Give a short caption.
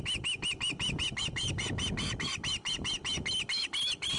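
Juvenile osprey squealing.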